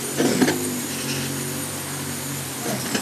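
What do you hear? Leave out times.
Propane torch hissing steadily as its flame is held on a tray of wood pellets to light them.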